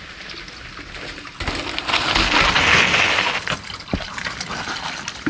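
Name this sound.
spring water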